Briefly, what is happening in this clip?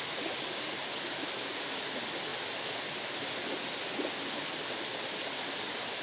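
Steady rush of flowing river water, with a few faint clicks and knocks.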